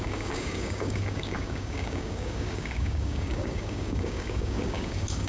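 Close-miked eating sounds: chewing, with soft wet smacks and small clicks of mouths and fingers working fufu and meat, and one sharper click near the end.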